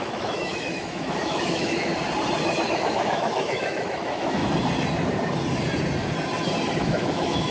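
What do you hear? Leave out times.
A freight train's container well cars and covered hopper cars rolling past, a steady loud rumble of steel wheels on rail. Wheels click over rail joints, with a faint thin squeal at times.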